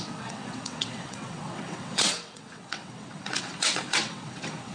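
Airsoft gun shots: three sharp cracks, the loudest about two seconds in, then two in quick succession about a second and a half later, with a few faint ticks between.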